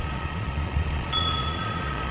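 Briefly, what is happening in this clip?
Wind chimes ringing.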